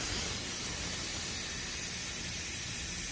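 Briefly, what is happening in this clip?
Pressurised nitrogen, about 200 psi, hissing out through a refrigeration gauge manifold and hoses as the pressure-test charge is vented from an AC system. The loud, steady hiss starts abruptly when the valve is cracked open. The charge held for 30 minutes without dropping, so the system passed its leak test.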